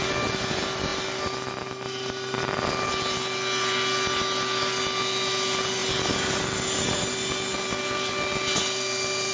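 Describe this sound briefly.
Table saw ripping a pine board along the fence: the blade runs with a steady whine under the continuous noise of the cut, with a few brief dips in loudness as the feed slackens.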